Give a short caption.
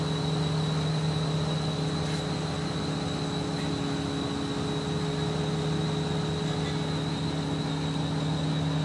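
Liebherr mobile crane's engine and hydraulics running steadily while the telescopic boom is raised, a continuous mechanical hum with a few held tones.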